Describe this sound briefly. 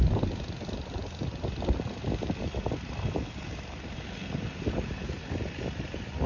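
Small tractor's engine running at low speed as it drives slowly.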